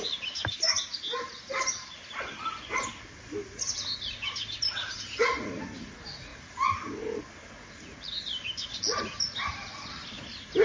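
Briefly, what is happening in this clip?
Mother cat and kittens calling.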